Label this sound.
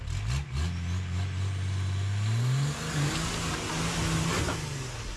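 car engine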